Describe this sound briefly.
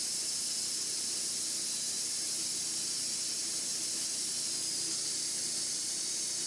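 Portable bandsaw sawmill's gas engine idling.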